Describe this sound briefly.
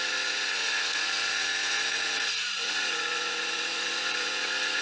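Mash Fifty's 50 cc four-stroke single-cylinder engine heard from the rider's seat while riding.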